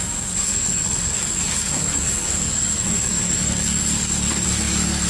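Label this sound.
vehicle engine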